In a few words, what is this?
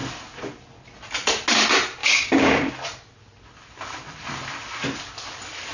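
plastic bag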